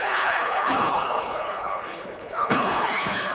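A wrestler's body hitting the ring canvas: a small thud just over half a second in, then a loud slam about two and a half seconds in. Voices shout throughout.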